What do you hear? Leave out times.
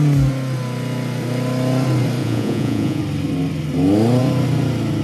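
1999 Acura Integra's four-cylinder engine being revved through its exhaust.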